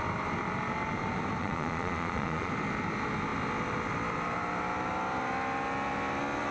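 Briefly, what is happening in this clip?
Sport motorcycle engine heard from an onboard camera under heavy wind noise.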